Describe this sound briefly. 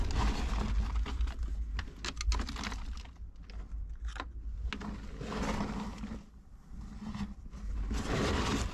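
Hand hammer striking a steel chisel against the rock of a vanadinite crystal pocket.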